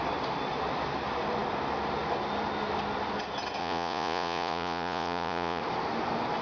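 Hydraulic breaker on a Komatsu backhoe loader hammering asphalt, steady and loud over the machine's engine.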